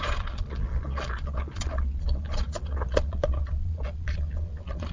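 Steady low rumble inside a parked car, with scattered small clicks and taps on top.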